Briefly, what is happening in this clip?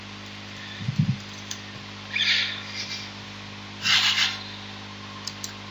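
A few short bursts of computer keyboard typing and mouse clicks, over a faint steady electrical hum.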